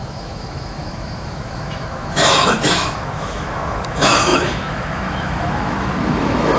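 A person coughing: a quick pair of coughs, then one more about a second and a half later.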